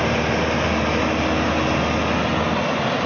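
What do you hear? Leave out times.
Maxxi Bimo tracked combine harvester's engine running steadily at a loud, even level as the machine crawls across a ditch.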